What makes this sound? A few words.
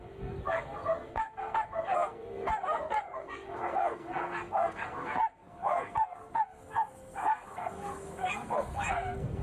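dog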